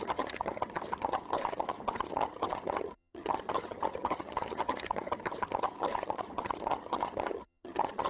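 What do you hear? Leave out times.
Horse hoofbeats clip-clopping in a quick, steady rhythm.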